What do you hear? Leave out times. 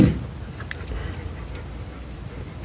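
Rottweiler's claws clicking and tapping on a tile floor as it walks about.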